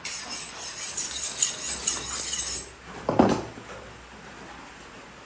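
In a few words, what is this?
kitchen knife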